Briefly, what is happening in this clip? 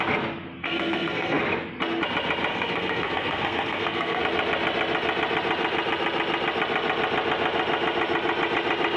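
Hydraulic breaker on a Volvo EC330BLC excavator hammering rock in a rapid, steady stream of blows.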